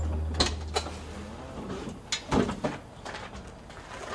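A forklift's low engine hum dies away at the start, followed by a few faint clicks, knocks and creaks from the forklift cab as the driver moves to climb out.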